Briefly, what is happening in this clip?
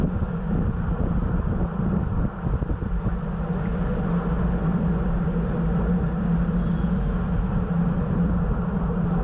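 Steady wind rush over the bike-mounted camera's microphone with tyre hum on asphalt from a road bike riding at about 26 mph in a racing bunch.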